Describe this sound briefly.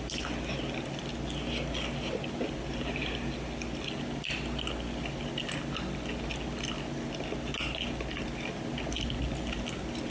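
A person chewing and biting into sauced fried chicken wings: quiet wet chewing, with a handful of sharp mouth clicks scattered through.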